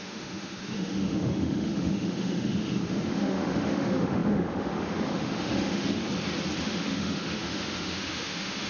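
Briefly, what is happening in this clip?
Heavy rain pouring onto a city street in a thunderstorm, a steady hiss with rolls of thunder.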